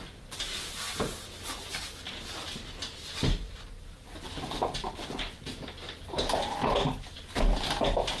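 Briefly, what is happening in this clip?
Folding wagon's steel frame being pulled open by hand: scattered clicks, knocks and rattles from its joints and struts.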